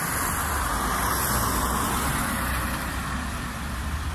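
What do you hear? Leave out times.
Road traffic noise: a vehicle passing.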